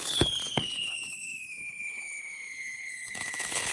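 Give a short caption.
Consumer fireworks going off.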